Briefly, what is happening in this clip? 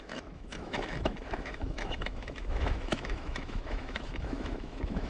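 Mountain bike climbing a rocky dirt trail: tyres crunching over rocks and gravel, with frequent irregular clicks and knocks from the bike over a low rumble.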